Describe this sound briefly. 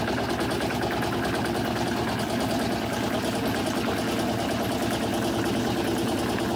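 A low hum with a few clicks.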